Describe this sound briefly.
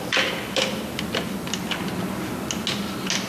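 Irregular sharp clicks and taps of a screwdriver and plastic as wires are fixed into the terminal screws of a two-pole isolator in a distribution board, about a dozen spread through.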